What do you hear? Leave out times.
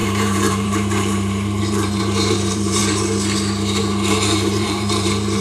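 A 3 mm thin parting tool's steel bevel being ground on a Tormek wet grinding stone: a steady scraping rasp over the machine's constant motor hum.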